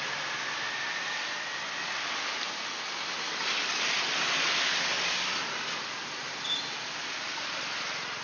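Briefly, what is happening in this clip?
Street traffic: motor vehicles passing in waves that swell and fade several times.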